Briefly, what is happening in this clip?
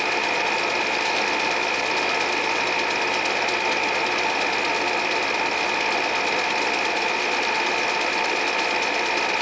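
8 mm film projector running: a steady mechanical whir with a fine, rapid clatter from the film transport and a constant high whine.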